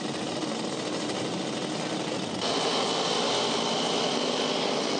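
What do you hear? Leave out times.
Small engines of derny pacing motorbikes running as a pack of dernys with cyclists behind them rides past, with voices in the background.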